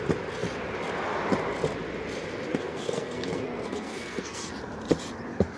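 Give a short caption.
Street traffic passing on a road alongside, the rumble swelling a few times as vehicles go by, mixed with a child's kick scooter rolling over sidewalk concrete. Scattered short taps and clicks run through it.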